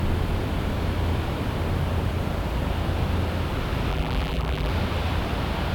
Amercoeur, Charleroi, België - Amercoeur
Sitting at the canal near Amercoeur power plant. A train passes, then a jogger, a cyclist, a boat and finally a cormorant.